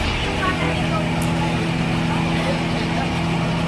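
Passenger ferry's engine running with a steady drone, heard from inside the seated cabin, with hull and water noise underneath.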